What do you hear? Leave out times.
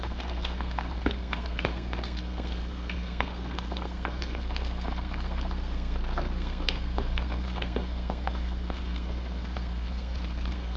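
Thick cake batter being stirred by hand in a plastic bowl: irregular wet clicking and squelching as the utensil works through the batter, over a steady low hum.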